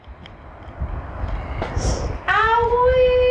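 A woman's voice slides up into one long held sung note that starts late and carries on, after a quieter stretch with a brief breathy hiss.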